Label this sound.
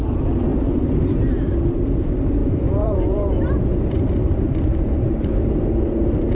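wind noise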